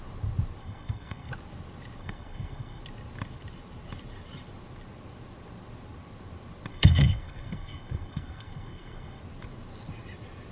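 Low rumble and faint small knocks from a twin-hull WaveWalk W500 kayak sitting on choppy river water, with one loud thump about six and a half seconds in.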